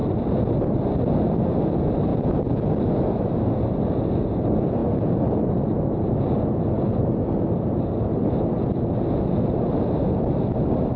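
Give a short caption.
Wind rushing over the microphone of a Honda CB400 Super Bol d'Or being ridden at speed.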